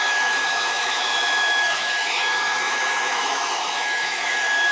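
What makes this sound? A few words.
hair dryer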